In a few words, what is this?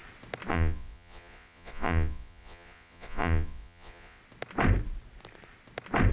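car door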